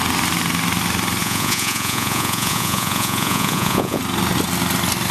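Riding lawn mower engine running steadily while mowing, with a couple of brief clicks about three and a half seconds in.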